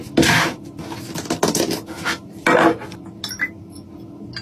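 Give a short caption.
Close-up handling of laundry containers: taps, knocks and clicks of a plastic bottle and cardboard boxes on a stone countertop.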